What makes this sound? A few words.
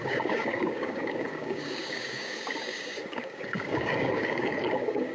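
scuba bubbles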